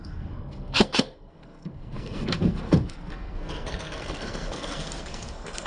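Two sharp airsoft shots close together about a second in, then thumps and rustling of movement and gear in a small plywood shoot-house, with one more sharp crack near the end.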